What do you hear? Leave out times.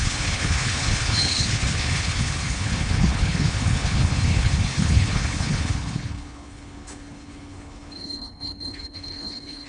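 Marinated chicken pieces sizzling loudly in hot oil in a frying pan, with a steady low hum underneath.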